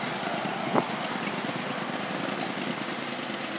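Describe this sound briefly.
Steady engine and street traffic running at a roadworks dig.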